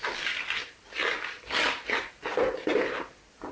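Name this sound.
spoon stirring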